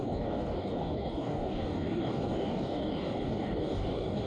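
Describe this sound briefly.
Ocean surf washing against a rock ledge: a steady rush of breaking waves, with wind buffeting the microphone.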